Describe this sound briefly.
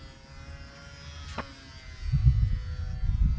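Buzz of a HobbyZone UMX Sport Cub S micro RC plane's small geared electric motor and propeller, rising and falling in pitch throughout.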